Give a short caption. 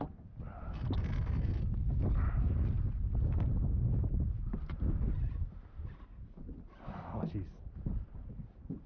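Wind buffeting the microphone in a heavy low rumble.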